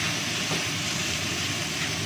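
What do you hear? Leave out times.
Fried rice sizzling steadily in a wok over a gas flame as it is stir-fried with a wooden spatula.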